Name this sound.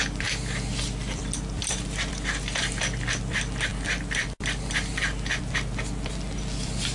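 drill bits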